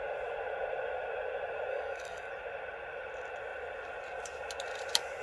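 Steady band-limited hiss from an FT-817 transceiver's receiver between overs, with a few faint steady tones in it. Just before the end the hiss dips suddenly as the distant station keys up.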